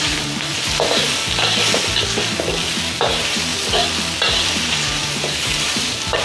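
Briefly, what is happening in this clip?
Chicken wings and ginger, scallion and garlic sizzling in hot oil in a wok over a gas flame, with a steady hiss. A metal wok spatula stirs and tosses them, clinking and scraping against the wok at irregular intervals.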